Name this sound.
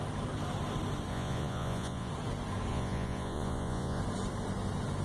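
aircraft engine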